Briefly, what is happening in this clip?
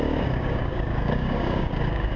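KTM 350 EXC-F enduro motorcycle's single-cylinder four-stroke engine being ridden hard, its revs rising and falling continuously with the throttle.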